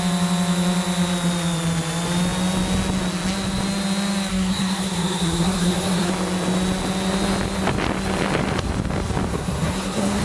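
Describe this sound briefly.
Camera drone's motors and propellers heard from on board: a steady buzzing hum with a high whine.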